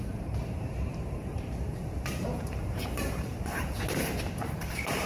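Badminton rally: racket strings striking the shuttlecock, with two loud sharp hits about a second apart near the end and fainter hits before them, over a steady low hum.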